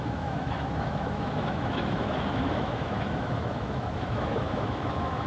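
Steady low outdoor rumble at the seashore, even throughout with no distinct events.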